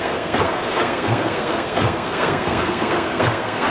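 A 600-horsepower Snow-Worthington reciprocating natural gas pumping engine running with a steady, loud mechanical clatter. Heavy low beats come about every three quarters of a second, and a short high squeal comes with every other beat.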